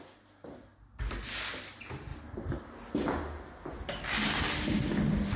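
Knocks, clunks and rustling from footsteps and handling as an interior door is opened, with a louder thump near the end.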